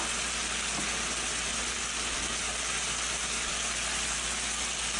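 Chicken strips sizzling steadily in hot oil in a non-stick frying pan, over a steady low hum.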